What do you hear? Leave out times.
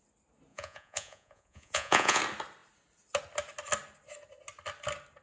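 Hard plastic trimmer attachments and a plastic storage stand being handled, with clicks and knocks of plastic on plastic.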